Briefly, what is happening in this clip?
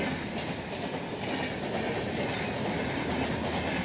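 Indian Railways LHB passenger coaches running past at speed, their wheels clattering over the rail joints in a steady run of clicks.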